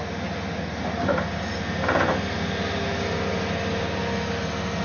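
Hydraulic excavator's diesel engine running steadily while its bucket pushes steel trench sheeting elements down, with two short louder sounds about one and one and a half seconds in.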